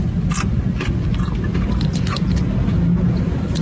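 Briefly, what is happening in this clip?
A dozen or so short, sharp clicks and crackles.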